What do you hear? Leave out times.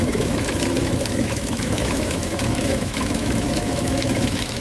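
Hand-turned stone quern grinding grain: a steady gritty scraping of the upper millstone turning on the lower one.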